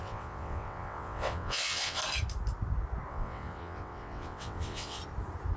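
Steel pieces clinking and clanking against each other as they are handled: a quick run of metal knocks about one and a half seconds in, the loudest, and a smaller run about four and a half seconds in.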